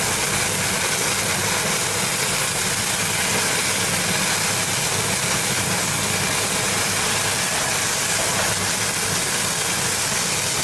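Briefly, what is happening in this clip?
Steady whoosh of a running fan mixed with a veal chop sizzling on a Severin steak board's grate at very high heat.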